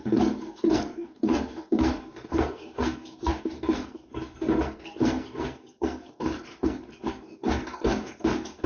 Sound effects > Objects / House appliances
WATRPlmb-Samsung Galaxy Smartphone, CU Plunger, Plungering on Toilet Nicholas Judy TDC
A plunger plungering on a toilet.
foley, Phone-recording, plunger, toilet, water